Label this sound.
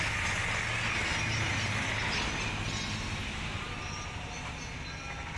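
rumble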